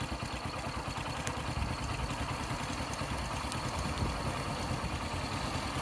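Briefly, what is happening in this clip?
A steady low engine rumble.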